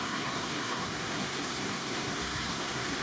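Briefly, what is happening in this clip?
Steady, even hiss of outdoor background noise, with no animal calls or distinct sound events.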